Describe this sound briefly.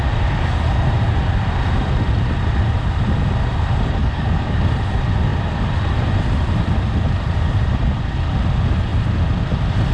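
Honda 400X motorcycle on the move at a steady pace: its parallel-twin engine running under a heavy rush of wind noise, with no gear changes or revving.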